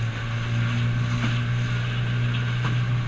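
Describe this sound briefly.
Outboard motor of a small aluminium boat running steadily under way, a low hum with water splashing along the hull.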